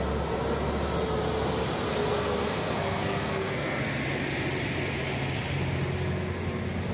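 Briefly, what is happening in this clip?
Diesel trucks driving past on a bend: a Hino dump truck's engine pulling through the curve.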